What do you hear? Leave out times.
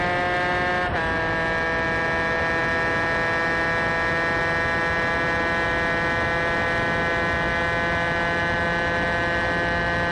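Superkart's two-stroke racing engine running flat out at high revs, with wind rush.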